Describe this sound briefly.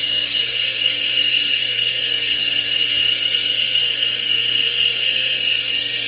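Quantum Bigfoot 5.25-inch hard disk drive spinning up.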